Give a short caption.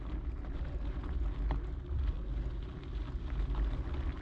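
Wind and movement buffeting the microphone of a GoPro worn on a running dog's neck: a steady low rumble with scattered light clicks and scrapes.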